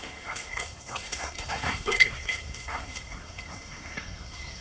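German shepherd puppy scuffling about on a hard floor: scattered clicks and scrapes of its claws and paws, with a sharper knock about two seconds in.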